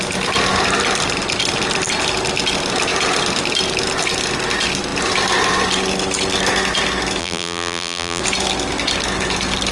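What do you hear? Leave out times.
Wind-up kinetic sculpture running: its clockwork spring motor, chain and sprocket drive and steel leg linkages clicking and rattling irregularly over a steady low hum.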